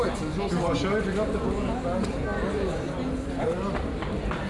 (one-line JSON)
{"title": "Aarau, Kirchplatz, Preperation for Party, Schweiz - Kirchplatz Festvorbereitung", "date": "2016-06-30 16:05:00", "description": "Kirchplatz, the day before the Maienmzug in Aarau. Different bells, quite long, preperations, laughter.", "latitude": "47.39", "longitude": "8.04", "altitude": "381", "timezone": "Europe/Zurich"}